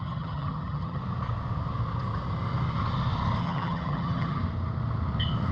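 BMW F850GS parallel-twin engine running under way, with rushing wind noise, growing gradually louder. A brief high chirp sounds near the end.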